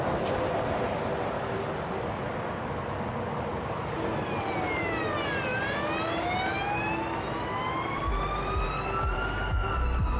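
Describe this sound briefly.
A dense rushing noise wash.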